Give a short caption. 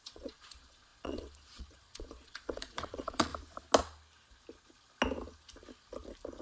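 Stone pestle (tejolote) pounding and grinding roasted tomatoes and chiles in a volcanic-stone molcajete.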